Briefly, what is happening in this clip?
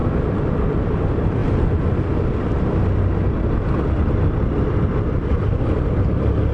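Motorcycle engine running steadily as the bike is ridden along a dirt road, its low engine note under an even rush of riding noise.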